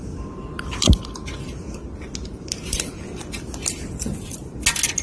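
A few sharp clicks and cracks, the loudest about half a second in, with a quick cluster of them near the end and a short, high chirp just after.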